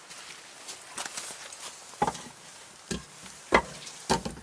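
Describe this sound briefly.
Split firewood logs being stacked inside a domed wood-fired oven: a series of separate wooden knocks as logs are set down on each other and on the oven floor.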